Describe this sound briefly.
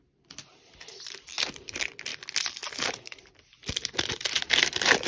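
A low thump and a few light taps.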